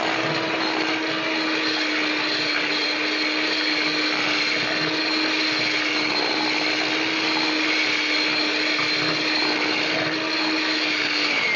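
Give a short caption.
Electric hand mixer running steadily, its beaters whipping eggs and sugar in a stainless steel bowl.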